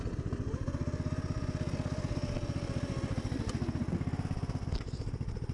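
Engine of an engine-swapped Poulan riding lawn mower running steadily, with a whine that rises and falls between about a half and three and a half seconds in. A short click comes about four and a half seconds in.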